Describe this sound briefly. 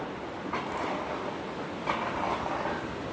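Three sharp clicks from a signer's hands striking or snapping as they sign.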